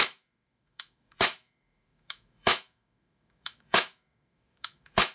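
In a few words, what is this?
airsoft pistol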